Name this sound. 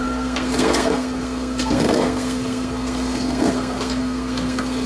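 scrubbing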